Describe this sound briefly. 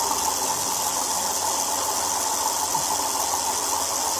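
Steady whirring of a spinning bicycle wheel, running evenly without a break.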